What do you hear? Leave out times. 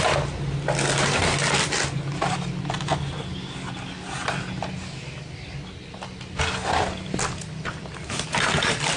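Plastic packaging crinkling and rustling as toys are handled and lifted out of a cardboard box, in irregular bursts, over a steady low hum.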